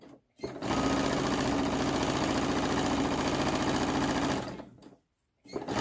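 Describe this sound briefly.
Singer Quantum computerized sewing machine stitching a side seam.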